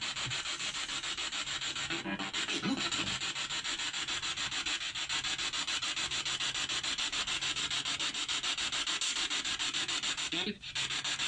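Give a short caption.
Handheld ghost-hunting detector sounding its alarm without a break.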